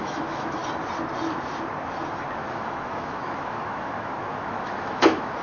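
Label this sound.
metal frame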